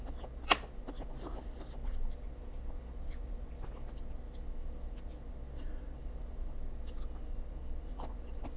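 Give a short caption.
Eating sounds: a metal fork clicking and scraping in a plastic takeout bowl of bibimbap, with chewing.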